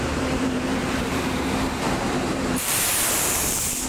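Indian Railways WAP-7 electric locomotive rolling past with a steady hum. About three seconds in, a loud burst of hissing air lasts about a second.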